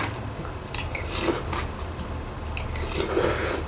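A person chewing a mouthful of Raisin Bran Crunch cereal in milk, which the eater calls chewy. A few short clicks come along the way, about a second in and again after three seconds.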